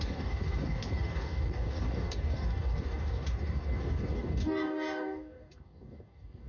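GE Dash 9 diesel locomotive running close by with a loud, heavy low rumble, then one short train horn blast nearly five seconds in, after which the rumble drops away.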